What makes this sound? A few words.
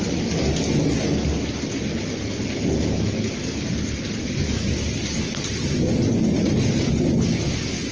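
thunder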